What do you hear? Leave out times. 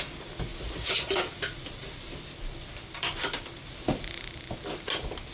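A scattering of light clicks and knocks, about ten at uneven intervals, from someone moving about and handling things.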